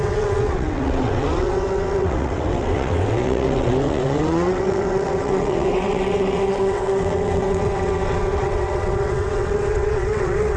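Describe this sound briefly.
Racing kart engine heard from on board, running at high revs and held steady for long stretches, its pitch dropping and climbing back several times as the throttle is lifted for corners.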